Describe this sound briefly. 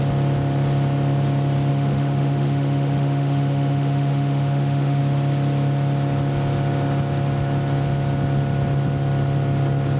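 Motorboat engine running at a steady towing speed, pulling a water skier, over the rush of the boat's wake.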